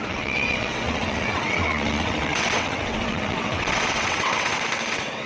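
Diesel engine of a kora-kora swing ride running through a tall open straight exhaust pipe. It rattles out bursts of rapid machine-gun-like exhaust pops as it revs: one at the start, a short one about 2.5 seconds in, and a longer one lasting over a second soon after, with a lower running sound in between.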